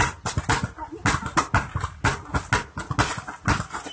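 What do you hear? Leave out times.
A ball being tapped with the feet and knocked on a concrete floor in freestyle footwork.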